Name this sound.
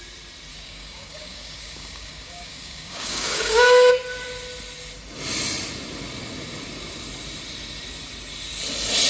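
steam locomotive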